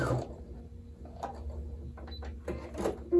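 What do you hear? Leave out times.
Brother electric sewing machine stitching a seam.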